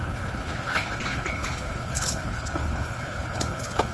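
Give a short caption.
Metal tongs clicking against king crab legs and the rim of a steel stockpot as the crab is turned: a few sharp clicks.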